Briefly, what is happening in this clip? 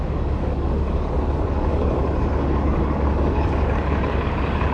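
City street traffic.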